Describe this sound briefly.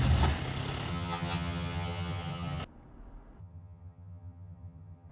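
Audi A4 test car driving at speed on a test track, a steady rush of road noise.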